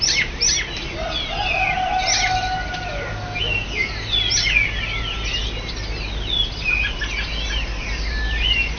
SOnidos de un amanecer en la Calera.
26 May 2013, ~05:00